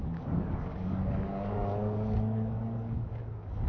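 A motor vehicle's engine hum swells and fades as it passes, its pitch falling slightly.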